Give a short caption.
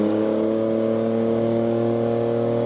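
Mercury Sable wagon's engine held at high revs in a stationary front-wheel-drive burnout, its front tire spinning on the spot.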